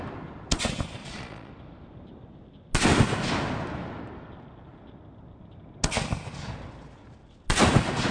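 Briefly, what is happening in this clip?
Canister-shell fireworks being fired and bursting: five sharp booms, unevenly spaced, each trailing off in a long rolling echo.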